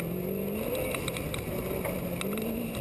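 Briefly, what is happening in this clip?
Off-road race truck's engine at racing speed, its pitch climbing and dropping again and again as the throttle is opened and backed off, over a constant low rumble.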